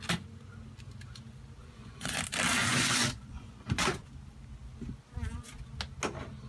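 Honeybee swarm humming steadily inside a closed, taped swarm box, with a few sharp clicks and knocks from handling the box and a loud rasp lasting about a second roughly two and a half seconds in.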